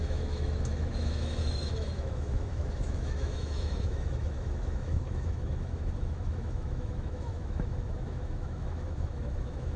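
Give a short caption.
Tatra 815 6x6 truck's diesel engine running steadily at low speed as the truck crawls across a steep off-road slope, with crowd chatter throughout.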